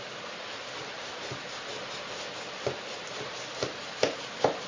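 Kitchen knife cutting set sugar-and-coconut barfi in a metal tray: about five sharp knocks as the blade strikes the tray, the loudest three close together near the end, over a steady low hiss.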